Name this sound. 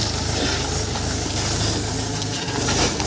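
tractor engine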